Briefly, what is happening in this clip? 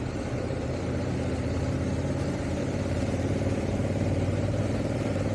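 Honda Africa Twin DCT's parallel-twin engine running steadily on the move, with wind and road noise.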